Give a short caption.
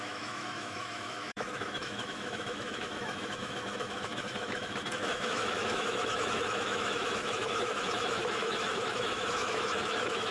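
Electric stand mixer running with its dough hook, mixing and kneading a sticky brioche dough of flour, eggs and liquid in a stainless steel bowl.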